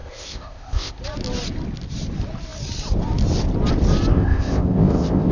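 Wind buffeting the microphone, getting much louder about three seconds in, with faint voices in the background.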